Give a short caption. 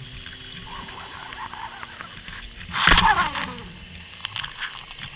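Underwater sound picked up by a camera in its housing on the seabed: faint steady hum and water movement.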